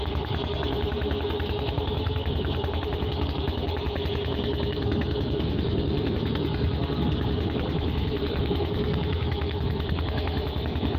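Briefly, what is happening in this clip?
Fishing boat's engine running steadily at an even speed, with a rapid regular beat and a constant hum.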